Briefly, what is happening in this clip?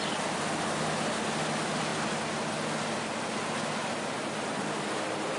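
Mountain creek rushing over boulders in whitewater rapids: a steady, even roar of water.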